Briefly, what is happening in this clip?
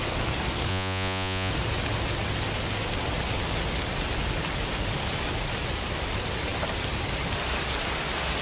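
Steady, even hiss like rain, with no rhythm or pitch.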